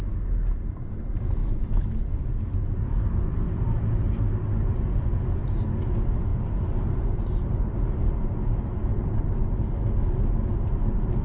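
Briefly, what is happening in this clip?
A car driving along a road.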